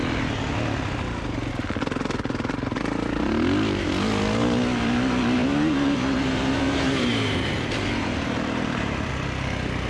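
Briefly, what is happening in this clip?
Kawasaki KX450 four-stroke single-cylinder motocross engine under hard riding, revving up and dropping off again and again, its pitch rising and falling as the throttle is worked through the corners.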